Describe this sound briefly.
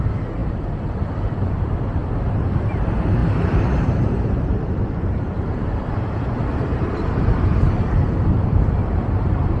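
Road and traffic noise of a car driving through city streets: a steady low rumble of tyres and engine that swells louder a few times.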